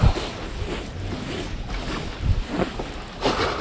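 Wind on the microphone and small waves slapping against a boat hull, with a few soft thumps and a brief rushing noise near the end.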